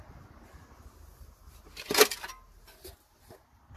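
Gear being handled: one sharp knock with a short ring a little over two seconds in, followed by a few light clicks, over a faint steady background.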